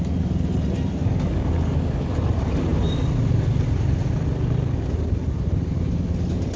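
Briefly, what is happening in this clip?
Motorcycle riding along at a steady pace, its engine a low, even drone under a steady rushing noise.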